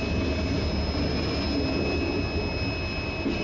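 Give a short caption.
Passenger train running on the rails, its wheels giving a steady high-pitched squeal over the low rumble, with scattered sharp clicks from the track.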